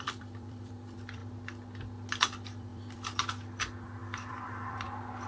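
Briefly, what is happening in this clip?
Scattered light metallic clicks and taps from a small four-stroke engine being worked on by hand.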